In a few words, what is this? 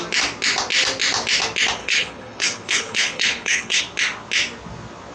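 clapping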